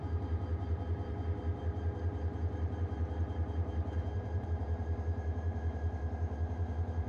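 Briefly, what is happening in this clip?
Diesel-electric locomotive engine running steadily at close range.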